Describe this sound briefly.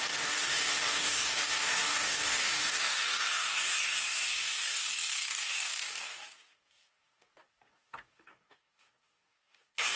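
Angle grinder with a purple abrasive disc running steadily and grinding against the steel soleplate of an old iron.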